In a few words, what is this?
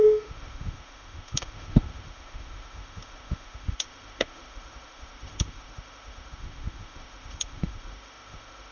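computer mouse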